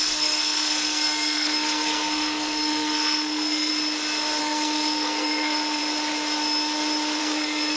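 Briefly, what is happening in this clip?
Pressure washer running steadily, its motor and pump holding one even pitched hum under the loud hiss of the spray on a concrete garage floor.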